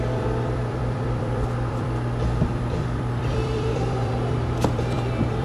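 A steady low hum, with a few faint taps and rustles of hats being handled in a plastic storage tote.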